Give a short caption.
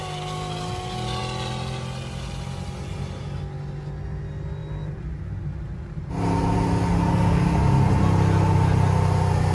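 Car engines revving and accelerating.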